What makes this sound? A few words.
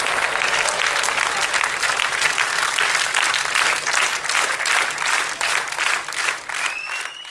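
audience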